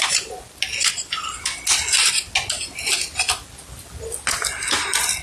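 Sparse light clicks and taps of needle-nose pliers and small valve-train parts at a valve spring retainer on a small-block Chevy cylinder head, with a sharper click about two seconds in.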